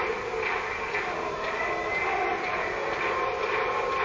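Steady crowd noise from a large audience, an even din with no single voice or event standing out.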